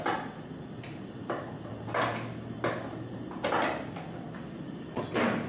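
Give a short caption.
Irregular sharp metallic clinks and knocks from a hand tool working the water-pump mounting bolts on the underside of a Maytag washer, about ten strokes.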